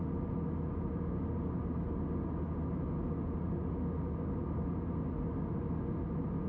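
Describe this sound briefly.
Steady cabin noise inside an Airbus A320-232 in flight: the even rush of air and the hum of its IAE V2500 turbofans, with several steady tones and no change in pitch or loudness.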